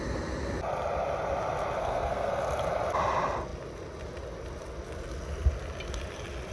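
Small backpacking canister stove's burner hissing under a frying pan, then shut off at its valve about three and a half seconds in, leaving low wind rumble on the microphone.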